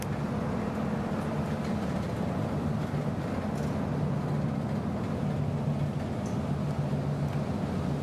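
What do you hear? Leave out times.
Bus cabin noise while driving at highway speed: a steady low engine drone over constant road and tyre rumble.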